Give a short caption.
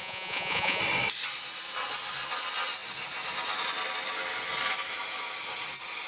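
Plasma torch on a Vernon Tool MasterPipe Mini CNC pipe profiler cutting through pipe: a loud, steady hiss.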